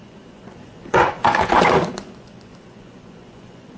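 A brief clatter of several sharp knocks and taps, about a second long starting about a second in, from handling hair-styling tools: a round brush and a flat iron being shifted and set down.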